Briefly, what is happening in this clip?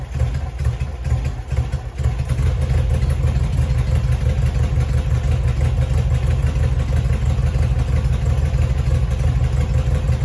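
A 1966 VW Beetle's 1680cc air-cooled flat-four with dual EMPI carburettors is running.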